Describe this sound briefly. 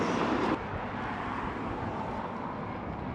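Road traffic noise.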